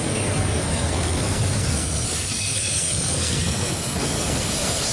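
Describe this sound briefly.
Intermodal freight train of double-stack container well cars rolling past: a steady rumble of steel wheels on rail.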